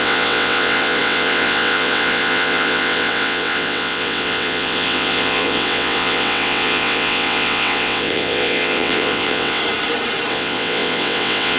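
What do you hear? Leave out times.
Bandsaw running and cutting into a block of hardwood, a steady motor hum and blade noise.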